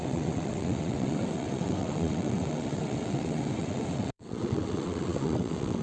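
Steady noise of wind buffeting the microphone over ocean surf breaking on the shore. The sound cuts out for a moment about four seconds in, then the same noise resumes.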